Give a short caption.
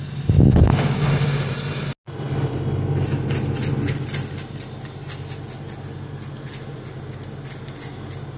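Scattered light clicks and taps of handling.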